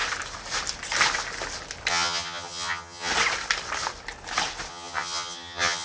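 A spoon mixing a bowl of apple salad (diced apple and celery with cream, sugar and nuts), in uneven stirring strokes, one or two a second.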